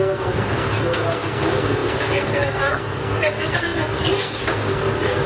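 Commercial kitchen background: a steady low mechanical hum of ventilation, with indistinct voices and scattered light clicks and clatter.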